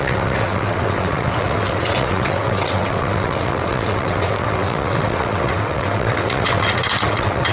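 Poodles eating kibble and vegetables from metal bowls: scattered small crunches and clicks, busiest near the end, over a steady low hum.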